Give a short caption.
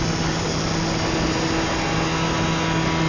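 Corded angle grinder with a thin cutting disc starting up and cutting through a thick steel chain, a steady motor whine under loud grinding noise from the disc in the metal.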